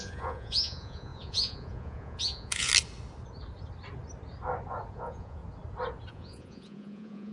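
Small birds chirping in a series of short, high calls, coming thick at first and then scattered, with one brief burst of noise about two and a half seconds in.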